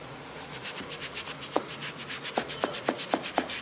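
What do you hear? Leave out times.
Hand brush scrubbing wet saltillo terracotta tiles and grout coated with chemical stripper, to lift old sealer and whitewash.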